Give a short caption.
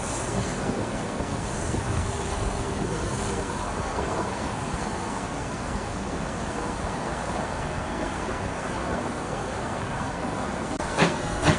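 GWR 6400-class 0-6-0 pannier tank locomotive 6430 working.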